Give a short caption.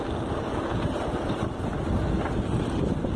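Wind buffeting the microphone while a bicycle rolls along a dirt trail, with a steady rough rumble and scattered small knocks from the bike over the ground.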